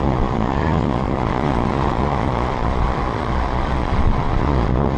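Strong wind buffeting the microphone over surf washing up a sandy beach, with a brief lull in the wind about four and a half seconds in.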